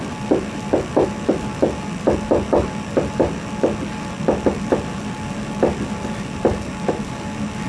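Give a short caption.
Pen tip tapping and knocking against an interactive whiteboard's surface during handwriting: a quick run of small knocks that thins out.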